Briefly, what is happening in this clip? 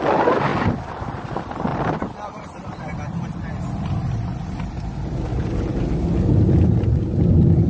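Car engine and road rumble heard from inside a moving car, with indistinct voices.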